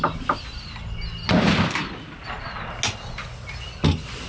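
Short metallic clicks and clacks of a Christensen Arms MPR bolt-action rifle being handled as it is opened up for barrel cleaning. One much louder sharp crack comes about one and a half seconds in and dies away quickly.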